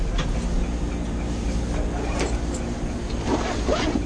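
Steady low hum of a standing high-speed train's onboard systems, heard inside the passenger coach. A few short knocks and clicks come from luggage being handled, with a brief faint voice near the end.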